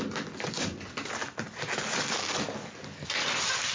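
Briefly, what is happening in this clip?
Utility knife cutting open a cardboard box, with the cardboard and bubble wrap inside crackling and rustling as they are handled; many short snaps and clicks.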